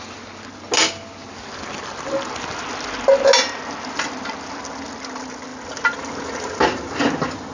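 Pork and vegetables sizzling in a Petromax FT6 cast-iron Dutch oven, with several sharp metal clanks and knocks as the cast-iron lid is set back on with a lid lifter. The loudest is a pair of ringing clanks about three seconds in.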